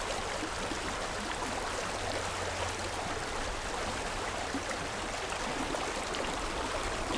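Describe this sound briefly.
The San Antonio River's water rushing over rocks: a steady, even rush of flowing water.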